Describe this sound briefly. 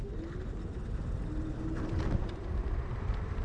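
Kaabo Mantis dual-motor electric scooter riding.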